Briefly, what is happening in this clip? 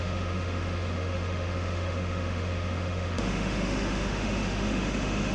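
Skid steer loader engine running steadily, its note changing abruptly a few times, while the loader scrapes manure and shavings off a barn alley.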